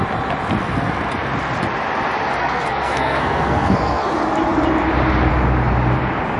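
Wind buffeting the microphone over road traffic, with a vehicle's steady low engine hum rising and fading past the middle.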